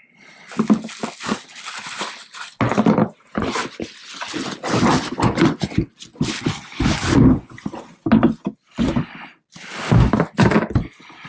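Bubble wrap crinkling and rustling as it is unwrapped from around the transmitter, with cardboard packing being handled and several knocks and thuds, the loudest about seven seconds in. It starts after a second or so of quiet.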